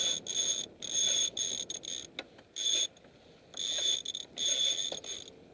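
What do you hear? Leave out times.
Sailboat sheet winch spinning as a line is hauled in hand over hand.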